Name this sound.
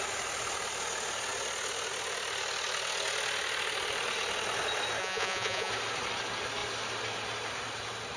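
combine harvester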